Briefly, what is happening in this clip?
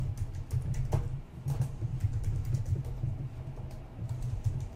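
Typing on a computer keyboard: a quick, irregular run of key clicks with short pauses, over a steady low hum.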